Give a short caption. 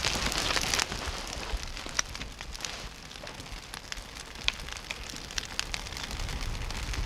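Wood campfire burning: a steady hiss with scattered sharp crackles and pops.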